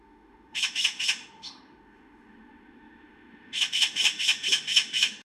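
Oriental magpie giving its harsh, chattering alarm call at a stray cat: a burst of three rasping calls, then a faster rattle of about eight calls in a row near the end.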